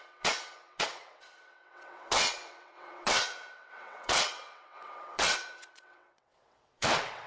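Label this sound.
gunshots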